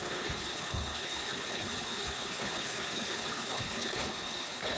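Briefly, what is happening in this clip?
Robot vacuum cleaners running on a hardwood floor: a steady whir of motors and brushes with a faint high hum.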